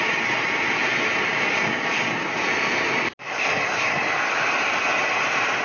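Gas torch flame burning with a steady hiss while melting gold. It cuts out abruptly for an instant just before three seconds in, then carries on and drops quieter near the end.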